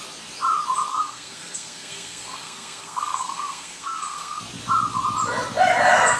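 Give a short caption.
Zebra dove (perkutut) cooing.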